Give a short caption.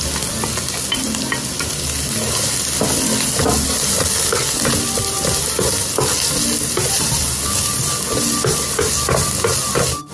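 Chopped onion and garlic sizzling in hot oil in a nonstick frying pan, with a wooden spatula stirring and tapping against the pan in many short clicks and scrapes.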